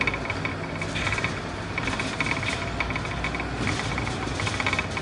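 Scania K230UB city bus heard from inside the cabin while under way: the five-cylinder diesel engine runs steadily, with a steady low hum and small rattles from the interior fittings throughout.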